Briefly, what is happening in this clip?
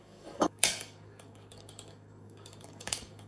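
A few sharp clicks from a long-nosed lighter being triggered to light a tea light in a glass teapot warmer.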